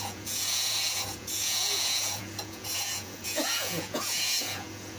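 Hand chisel cutting a wooden spinning-top blank on a simple homemade wood lathe: a rasping hiss of the tool shaving the spinning wood, breaking off briefly about once a second, over the lathe drive's steady low hum.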